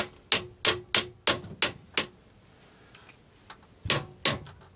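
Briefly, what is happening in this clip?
Pump pliers clamped on the edge of a copper slip coupling, struck repeatedly with a metal tool to knock the coupling along the pipe.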